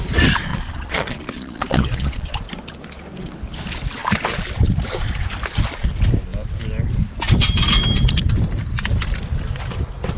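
A landing net holding a rainbow trout being worked in the lake water and hauled onto an aluminium pontoon boat: water splashing, with scattered sharp knocks and clatter of the net frame against the boat, under a steady rumble of wind on the microphone.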